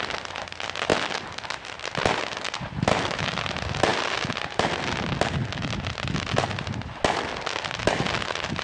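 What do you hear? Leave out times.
Fireworks display: a rapid, unbroken barrage of aerial shell bursts with crackling between them.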